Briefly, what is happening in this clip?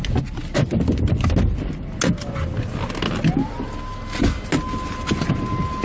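Clicks and knocks as the driver moves about in his car seat.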